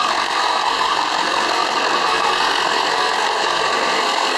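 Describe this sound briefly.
A 1997 Ford F250's 7.3 L Power Stroke turbo-diesel V8 idles steadily.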